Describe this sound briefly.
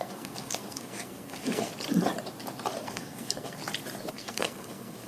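A dog chewing and biting through a whole raw fish, with irregular wet crunches as its teeth break it up.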